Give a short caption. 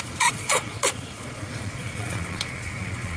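A bird calling.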